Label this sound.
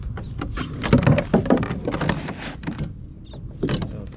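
fishing gear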